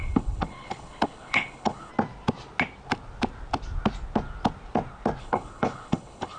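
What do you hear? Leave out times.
Pestle pounding garlic in a small steel mortar.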